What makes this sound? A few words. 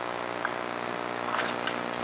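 hand tool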